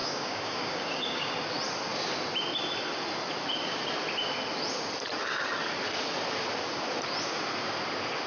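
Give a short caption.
Steady, faint, high-pitched insect drone.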